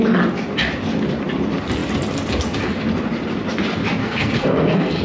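A group of dogs playing on a wooden floor: panting and scuffling paws, with short vocal sounds at the start and again near the end.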